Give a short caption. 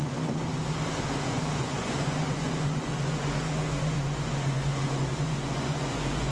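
Engine of a tour vehicle pulling a cave tram, running steadily with a low hum whose pitch steps up and down a few times as its speed changes.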